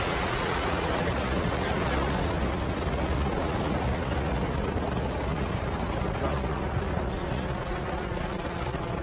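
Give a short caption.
Falcon 9 first stage's nine Merlin engines at liftoff.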